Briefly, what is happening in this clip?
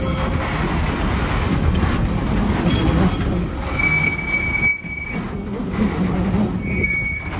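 Container flat wagons of a TasRail freight train rolling past, a steady rumble of wheels on rail. High-pitched wheel squeal comes and goes.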